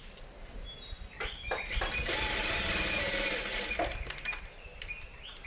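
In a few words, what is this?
sewing machine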